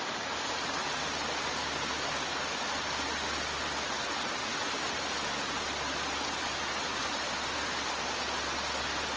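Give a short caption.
Steady rush of falling water from a waterfall.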